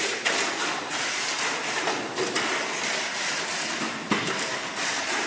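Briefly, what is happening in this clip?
Tamiya Mini 4WD car with an SFM chassis and Light-Dash motor running at speed on a plastic multi-lane track: a dense, rushing whir of motor and gears with a rapid clatter of rollers and chassis against the lane walls.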